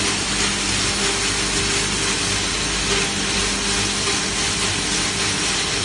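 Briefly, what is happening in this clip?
Electric feed-mill crusher with an 11 kW motor running steadily while grinding grain fed from a sack. It gives a loud, steady hum with a dense hiss over it.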